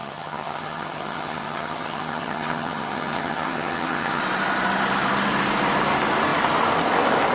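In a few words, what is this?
car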